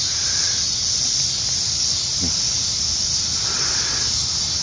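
Steady, high-pitched chorus of insects, with a faint low rumble underneath.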